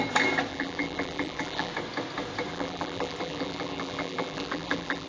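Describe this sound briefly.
Steel two-roll rubber mill running with white swim-cap compound between its rollers.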